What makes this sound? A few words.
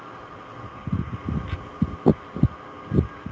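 keyboard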